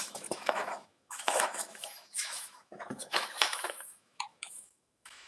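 Irregular bursts of close rustling, crackling noise for about five seconds, then a short faint hiss near the end.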